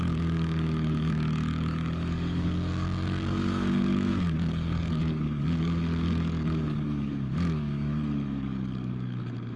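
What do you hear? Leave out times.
640 SM supermoto motorcycle engine heard from on board while riding through bends, with wind rushing over the microphone.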